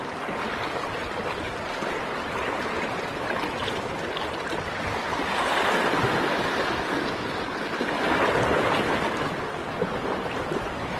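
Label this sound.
ocean waves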